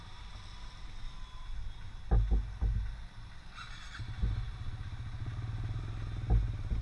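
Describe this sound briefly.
Motorcycle engine ticking over quietly.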